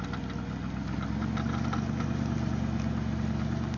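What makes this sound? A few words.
car engine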